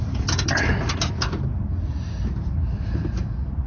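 Ratchet wrench clicking in a quick run of sharp clicks about half a second to one and a half seconds in, with a few more near the end, as a bolt on a hood strut's upper mount is worked. A steady low rumble runs underneath.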